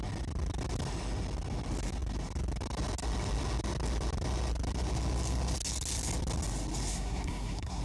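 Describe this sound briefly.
Road traffic heard from inside a moving car: a steady low rumble of tyres and engines in slow traffic beside a box truck.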